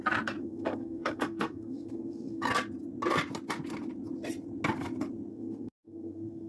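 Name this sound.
water tap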